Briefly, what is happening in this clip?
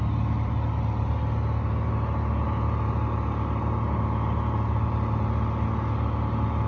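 Piper Dakota's six-cylinder Lycoming O-540 engine and propeller running steadily in flight, a constant drone heard inside the cabin.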